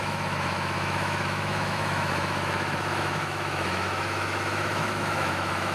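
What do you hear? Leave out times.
John Deere 8410 tractor's six-cylinder diesel engine running steadily under load, with the New Holland BB9080 big square baler working behind it, picking up and baling corn stalks.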